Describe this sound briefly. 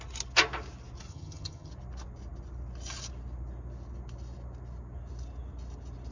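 Small metal scrapes and clicks of a pocketknife working the dirty breaker points inside a 1937 Plymouth's distributor, cleaning them to restore spark.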